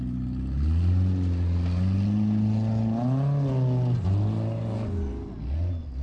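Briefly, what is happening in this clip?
Formula Offroad buggy's engine revving hard as it climbs a steep dirt slope.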